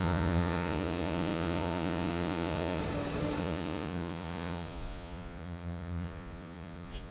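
Heavy diesel engine of the mobile crane revving up, holding a steady raised speed for about five seconds, then dropping back toward idle. A short click comes near the end.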